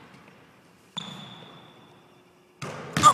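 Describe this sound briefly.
A basketball bouncing on a hardwood gym floor, a string of sharp thuds, each ringing on in the big hall. The sound breaks off and restarts abruptly several times.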